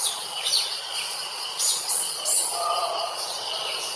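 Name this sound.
bird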